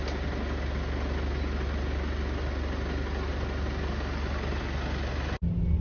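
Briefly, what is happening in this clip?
Steady engine and road noise of a moving vehicle, heard from inside.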